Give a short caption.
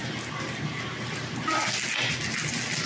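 Pork belly sizzling on a tabletop grill plate.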